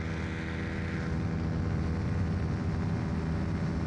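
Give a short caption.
A light aircraft's piston engine and propeller running steadily at constant power in flight.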